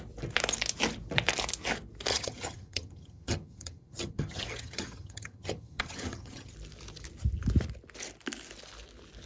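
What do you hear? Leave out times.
Glossy slime mixed with clay being squished, stretched and folded by hand, giving dense sticky crackles and pops. It starts after a moment of quiet.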